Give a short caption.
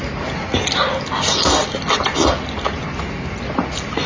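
Close-miked slurping and chewing of wide flat noodles.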